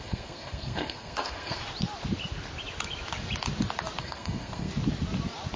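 Birds chirping with short, repeated rising calls. About a second in comes a single sharp crack, the cricket ball striking the bat, followed by a few lighter clicks.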